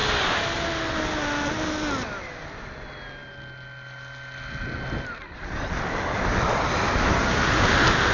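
Onboard audio of a Multiplex FunJet RC jet's electric pusher motor: its whine slides down in pitch and fades, leaving a softer steady whine for a few seconds, then a loud rush of wind over the airframe builds as the plane noses down into a dive.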